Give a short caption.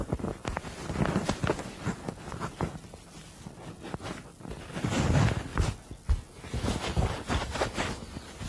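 Irregular handling noise.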